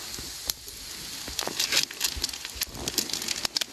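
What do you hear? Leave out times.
Small open wood fire crackling, with irregular sharp pops over a steady hiss, under fish grilling on sticks above the embers.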